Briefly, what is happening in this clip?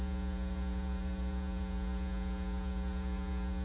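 Steady electrical mains hum on the audio line, buzzy with many overtones and unchanging.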